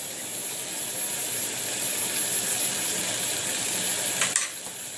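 Bamboo shoots, water chestnuts and garlic frying in a saucepan on a gas hob: a steady sizzling hiss, with a single light knock about four and a half seconds in.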